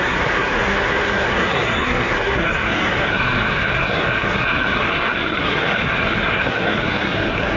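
Steady background noise of a busy exhibition hall, an even hubbub with no distinct events.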